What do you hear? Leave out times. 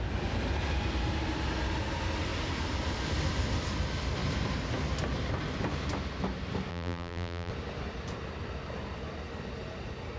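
Amtrak Superliner passenger cars rolling past, steel wheels running on the rails with a steady rumble and some clicking.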